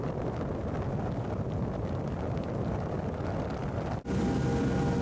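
Wind buffeting the microphone on the deck of a moving boat at sea, a steady rushing noise. About four seconds in it cuts abruptly to a louder stretch of wind with a steady hum running through it.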